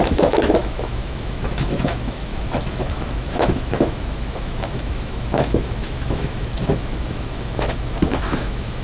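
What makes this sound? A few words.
pets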